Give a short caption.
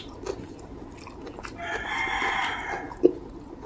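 Close, wet chewing and mouth smacks of a person eating chicken biryani by hand, with many short clicks.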